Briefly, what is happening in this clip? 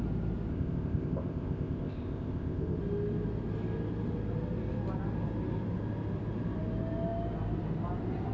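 Metro Manila MRT-3 train pulling out of a station, heard from inside the passenger car. A steady low hum runs under an electric motor whine that rises slowly in pitch as the train gathers speed.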